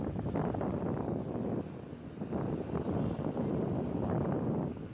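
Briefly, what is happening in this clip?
Dense scooter and motorbike traffic.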